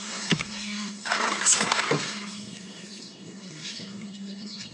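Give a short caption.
Water splashing and sloshing around a fishing kayak in three bursts, over a steady low hum.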